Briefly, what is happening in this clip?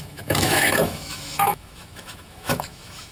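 Scattered sharp plastic clicks and knocks with short bouts of scraping: fuel-line quick-connect fittings and an electrical connector on a fuel tank's sending unit being worked loose by hand and with pliers.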